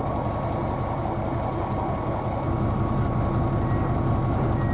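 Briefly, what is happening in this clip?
Diesel engine of the Hokuto limited express diesel railcar running, heard from inside the passenger cabin together with the train's running noise.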